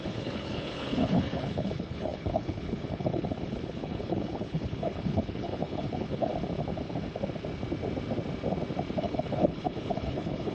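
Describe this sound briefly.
Motorcycle engine running while the bike is ridden.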